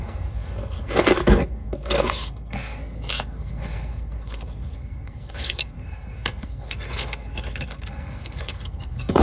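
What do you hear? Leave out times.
Small metal fasteners clinking and rattling in a handheld tray, with scattered sharp knocks.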